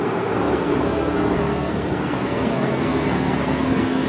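EMD WDG 4D and WDG 4 diesel-electric freight locomotives working in multiple, their two-stroke engines giving a steady drone as they approach with a loaded freight train.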